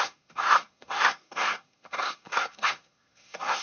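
Sanding block with 100-grit sandpaper scraping in short back-and-forth strokes along the edge of an old book's cover board, about two strokes a second, cleaning off the frayed edge.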